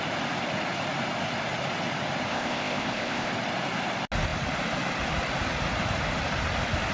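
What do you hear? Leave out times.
Rushing water of a small creek waterfall pouring over rocks: a steady, dense rush.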